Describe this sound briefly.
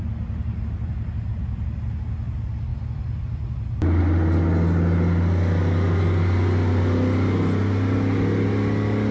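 Pickup truck engines running loud.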